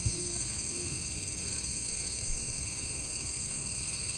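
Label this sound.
frogs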